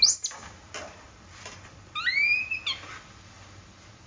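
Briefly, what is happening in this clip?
Baby macaque giving high, whistle-like coo calls.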